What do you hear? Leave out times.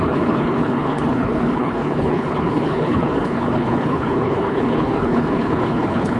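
Steady road noise heard from inside a moving car's cabin: a continuous engine drone with tyre rumble on asphalt, unchanging throughout.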